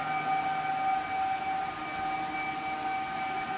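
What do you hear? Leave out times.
Cooling fans of a 1000-watt FM broadcast power amplifier running: a steady whine of several held tones over a hiss of moving air.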